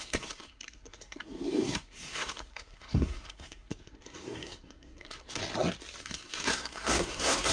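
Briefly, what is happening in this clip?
Brown paper wrapping being torn and crumpled off a duct-taped parcel by hand, in irregular bursts of rustling and ripping.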